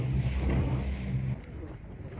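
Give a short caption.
Wind buffeting the microphone and choppy water lapping around a boat's inflatable tube.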